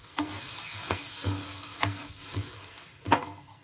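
Fried curry masala sizzling in a steel kadai as water is poured in for the gravy, with a steel ladle stirring and knocking against the pan several times, the sharpest knock near the end.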